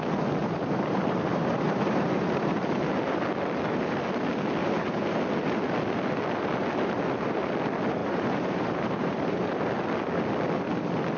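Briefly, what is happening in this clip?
Steady rush of wind on the microphone mixed with tyre noise from a vehicle driving along smooth tarmac, holding an even level with no distinct engine note.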